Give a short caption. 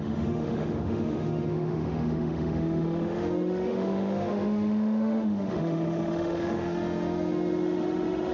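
Four-cylinder engine of a historic Ford Anglia 1200 race car running hard at a steady loudness. Its pitch climbs and falls with the revs and steps sharply a few times at gear changes.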